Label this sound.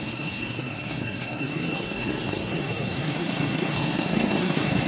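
chirping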